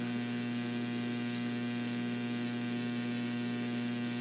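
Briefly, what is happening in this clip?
Steady electrical mains hum with many harmonics, unchanging throughout.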